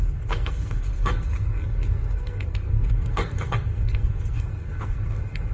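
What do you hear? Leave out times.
A square of origami paper being folded and creased by hand, with a few short, sharp crinkles and taps scattered through, over a steady low hum.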